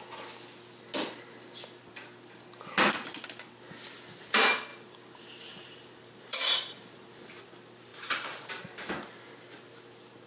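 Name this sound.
clatter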